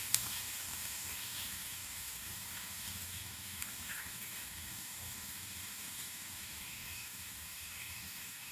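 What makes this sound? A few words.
frying pan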